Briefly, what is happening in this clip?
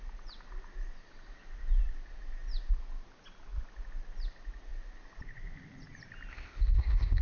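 Wild songbirds calling and singing: short, quick, high chirps and whistles scattered throughout over a thin, steady high note.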